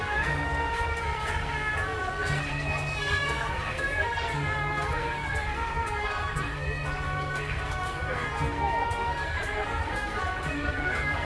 Ketagalan Boulevard, Taipei - Occasions on Election-related Activities
Ketagalan Boulevard, Occasions on Election-related Activities, Rode NT4+Zoom H4n